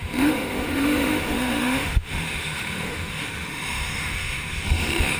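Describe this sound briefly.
KTM motocross bike's engine revving hard and easing off again and again as it is raced round a dirt track, with wind rushing over the helmet-mounted microphone and a few sharp knocks from the bumps.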